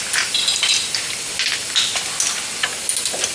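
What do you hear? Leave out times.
Light metallic clicks and clinks of metal parts and hand tools being handled at a car's front disc-brake caliper bracket, over a steady hiss.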